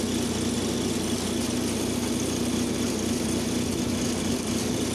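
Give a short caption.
Heavy diesel excavator engine running steadily at a constant pitch, with no change in speed.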